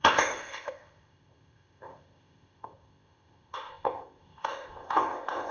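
Slime being made in a bowl: a sharp knock against the bowl about half a second in, a few soft clicks, then continuous scraping and stirring from about four and a half seconds in.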